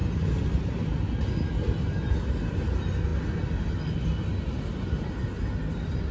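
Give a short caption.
Freight cars of a long manifest train rolling past close by, mostly covered hoppers: a steady low rumble of steel wheels on rail, with faint high squeals here and there.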